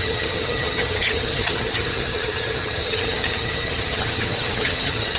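A few faint crinkles and ticks from a paper seasoning packet being handled and torn over a skillet, over a steady hiss and a constant hum.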